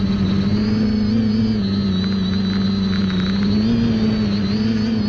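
X550AIOP quadcopter's electric motors and propellers buzzing steadily, heard from the camera mounted on the craft, the pitch wavering slightly up and down with throttle.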